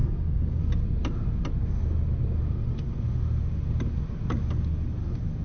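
Scattered light metallic clicks and taps, about half a dozen, from bolts being started by hand in a cramped engine bay, over a steady low hum.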